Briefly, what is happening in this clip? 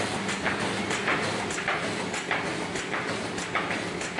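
B&R Moll Premier 36 sheet-feeding machine running, sheets carried from a stacked hopper along belt conveyors.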